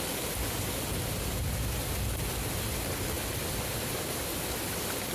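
Steady rain falling on a wet concrete path, lawn and shrubbery: an even hiss, with a low rumble swelling and fading about a half to two and a half seconds in.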